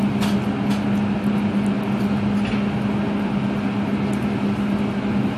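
Steady mechanical hum in a kitchen, with a few light scrapes of a fork spreading mashed aubergine across a plate in the first few seconds.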